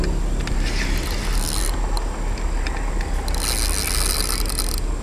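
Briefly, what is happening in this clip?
Fishing reel ratcheting and clicking steadily as a hooked fish is played on the rod.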